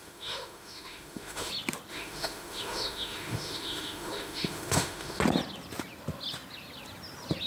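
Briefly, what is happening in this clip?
Foam training sabres smacking against each other in sparring.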